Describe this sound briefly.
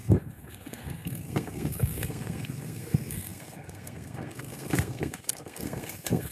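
Downhill mountain bike descending a loose, dusty, rocky trail: tyres crunching over dirt and stones, with frequent sharp clattering knocks as the bike hits rocks and roots.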